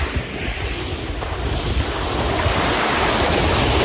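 Small waves breaking and washing up a shingle beach, with a hiss that swells near the end as a wave breaks, over a low rumble of wind buffeting the microphone.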